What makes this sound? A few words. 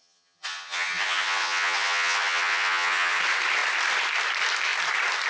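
audience applause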